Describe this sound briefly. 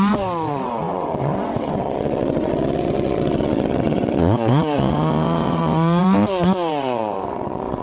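Stihl 044 two-stroke chainsaw revved up and down again and again.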